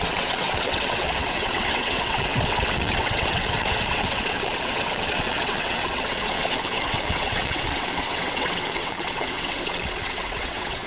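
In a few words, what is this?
storm drain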